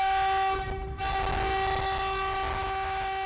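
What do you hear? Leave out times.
Diesel freight locomotive's air horn sounding four steady blasts, long, long, short, long, over the low rumble of the passing train.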